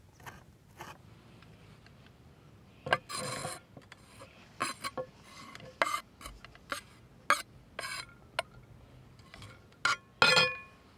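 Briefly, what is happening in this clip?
Chef's knife dicing a tomato on a wooden cutting board.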